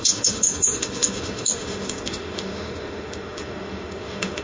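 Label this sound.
hand tools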